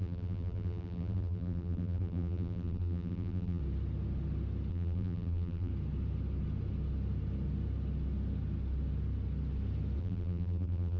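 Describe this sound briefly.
Twin six-cylinder Lycoming piston engines and propellers of a Britten-Norman Islander, heard from inside the cabin: a loud, steady drone on the final approach.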